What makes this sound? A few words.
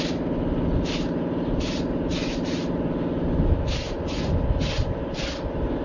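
spray gun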